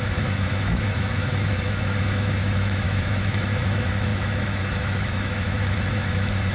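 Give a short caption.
Steady drone of an ATR 72-600's turboprop engines and propellers heard inside the cockpit in flight, a low, even hum over a rushing hiss of airflow.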